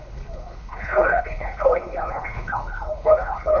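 A voice from an HF radio receiver's speaker: faint hiss for about a second, then a station's speech comes in, thin and telephone-like, as the magnetic loop antenna's tuning capacitor is turned towards resonance.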